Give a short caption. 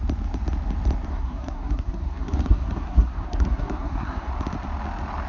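Irregular rattling and knocking of a bicycle and its mounted camera rolling over brick paving, over a steady rumble of wind on the microphone.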